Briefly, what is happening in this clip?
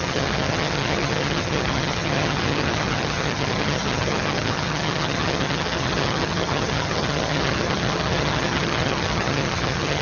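Victoria Falls, where the Zambezi River plunges into its gorge: a loud, steady roar of falling water.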